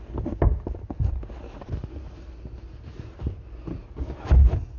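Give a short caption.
MINI Cooper rear seat backrest being worked onto its metal hinge bracket.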